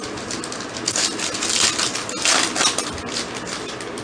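Foil wrapper of a hockey trading-card pack crinkling and tearing as it is pulled open by hand and the cards slide out, in several short bursts from about a second in.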